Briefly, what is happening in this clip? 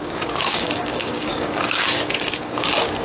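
Close-up crunching and chewing of crispy chicharon bulaklak, deep-fried pork mesentery.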